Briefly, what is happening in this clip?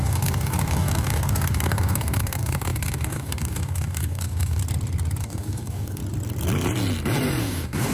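Dirt drag race truck engines.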